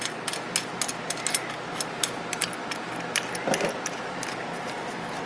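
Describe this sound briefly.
Light metallic clicks and ticks of a nut and threaded steel rod being handled and screwed down into a 3D-printed plastic brace.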